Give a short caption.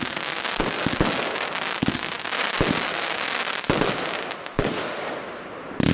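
Fireworks compound cake (91 shots in mixed 20/25/30 mm calibre) firing in rapid volleys: sharp launch thumps and bursts over a dense crackling haze.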